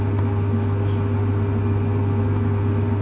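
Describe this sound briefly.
A steady low electrical-sounding hum with a fainter higher tone and background hiss, unchanging throughout.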